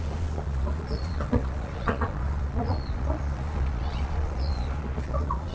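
Young roosters clucking softly in short scattered calls, with three brief high chirps spaced about two seconds apart, over a steady low rumble.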